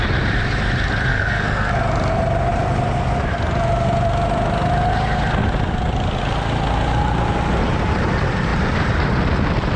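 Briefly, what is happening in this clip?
Wind buffeting the microphone: a loud, steady rumble.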